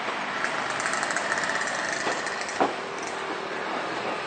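Jet engine noise of an Airbus A320 airliner landing and rolling out on the runway: a steady rushing noise, with a single sharp knock about two and a half seconds in.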